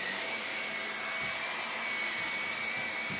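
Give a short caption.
Bagless upright vacuum cleaner running steadily while vacuuming the floor, a dense rush of air and motor.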